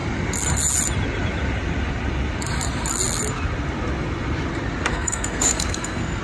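Fly reel's click-and-pawl drag ticking in several short bursts of rapid clicks as line is reeled in or pulled off.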